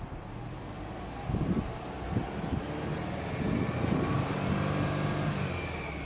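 Exhaust of a Subaru Legacy B4 2.0GT spec.B's turbocharged 2.0-litre boxer four, revved with no load at the dual tailpipes. Engine speed rises through the middle, holds, then falls back toward idle near the end.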